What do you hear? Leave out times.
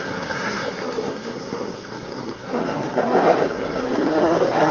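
Wind rushing over the microphone of a camera carried by a skier moving over snow, with skis sliding and hissing on the snow.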